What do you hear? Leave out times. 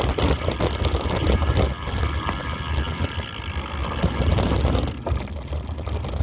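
Steady, loud rush and rumble of wind buffeting a camera that is moving fast over rough ground, with continual jolting.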